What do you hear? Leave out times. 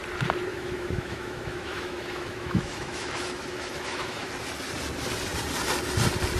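A steady low droning hum under a haze of wind noise on the microphone.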